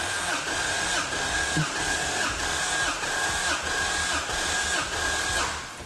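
Starter motor cranking the Lexus IS300's six-cylinder engine with the spark plugs out, for a compression test. The cranking whir pulses about every two-thirds of a second with each compression stroke, and cylinder 1 builds to about 12.9 bar, within the 13 bar specification. The cranking stops shortly before the end, followed by a click.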